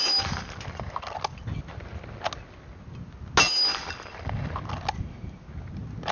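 Two handgun shots about three and a half seconds apart, each sharp and loud with a brief ring after it. Several much fainter sharp cracks come in between.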